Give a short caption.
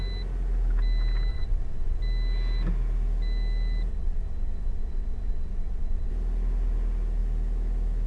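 2011 Toyota Corolla started with its push button.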